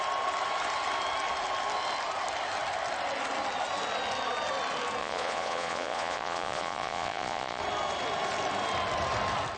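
Stadium crowd noise after a touchdown: steady cheering and applause with indistinct voices mixed in, which cuts off abruptly just before the end.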